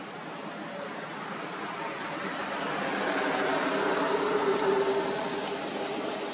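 A motor vehicle's engine passing by: a steady engine hum that swells to its loudest about two-thirds of the way through, then fades away.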